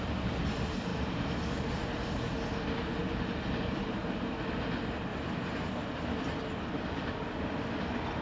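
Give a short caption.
Tail end of a Norfolk Southern freight train rolling past on the rails, its wheel noise and clatter dying away as the last car recedes.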